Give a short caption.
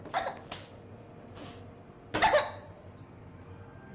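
A woman sobbing.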